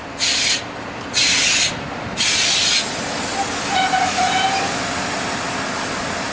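Steam locomotive chuffing slowly, about one hissing exhaust beat a second. About two and a half seconds in this gives way to a steady hiss with a faint, brief high squeal.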